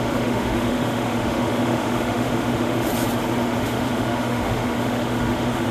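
Steady machine hum with an even droning tone, and a brief faint rustle about three seconds in.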